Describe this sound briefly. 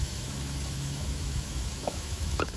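Meat and chopped chilies sizzling in a large steel wok, a steady hiss.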